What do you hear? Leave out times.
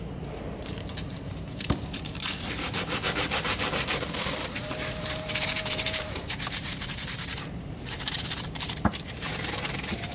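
Painted metal skateboard truck baseplates and hanger being hand-sanded with a piece of sandpaper: a scratchy rubbing that swells and fades stroke by stroke as the old paint is scuffed off before repainting. Light knocks as parts touch the mat.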